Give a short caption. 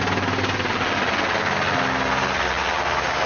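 Black Hawk helicopter flying overhead, its rotor and turbine noise steady.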